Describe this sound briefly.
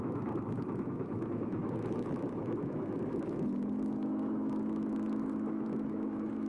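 Steam locomotive and passenger train running by with a steady rumble.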